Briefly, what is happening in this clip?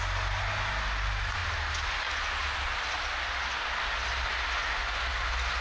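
Slow cars driving past on a narrow town street.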